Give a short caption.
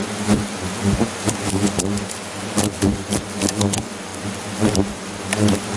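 Wasps buzzing around a nest being harvested, a steady low drone crossed by repeated sharp knocks and rustles.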